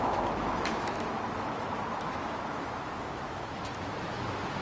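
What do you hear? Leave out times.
City street ambience: the rumble of passing traffic swells and fades.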